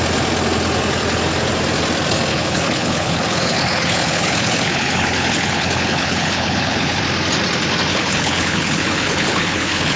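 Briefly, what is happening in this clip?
Tractor's diesel engine running steadily.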